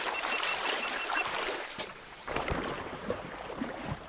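Water sloshing and splashing around a person's legs as they wade through shallow river water in chest waders, with irregular low thumps of the steps. The sound changes abruptly about two and a half seconds in, from an even hiss of moving water to closer, choppier splashes.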